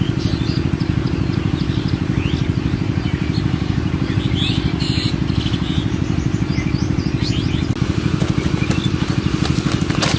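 A small engine chugging steadily with an even, rapid throb, and birds chirping over it.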